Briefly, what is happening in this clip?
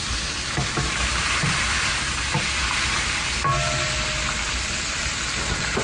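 Flour-battered conch pieces frying in hot oil, a steady sizzle, with a few clicks of a slotted spoon against the pan as they are stirred and lifted.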